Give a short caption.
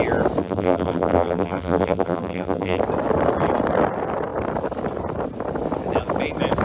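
Steady, loud running noise of a lobster boat at sea while a trap line is hauled aboard: engine and hauler drone mixed with water washing along the hull.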